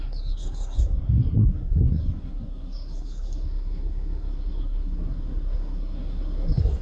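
Birds chirping in short, high, quick trills, three times, over a steady low hum. A few low thumps, the loudest about one and a half seconds in and again near the end.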